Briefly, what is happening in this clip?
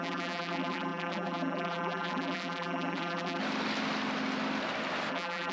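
Container ship passing under way: a steady low engine hum over a constant rush of wind and water.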